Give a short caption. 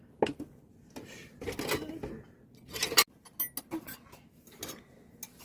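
Metal dishes clinking and knocking as a steel platter of rice and a plate are set down on a floor cloth, in a series of scattered short clinks.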